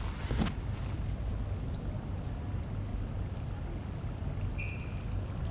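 Steady low rumble of outdoor background noise, with a brief knock about half a second in and a short high tone near five seconds.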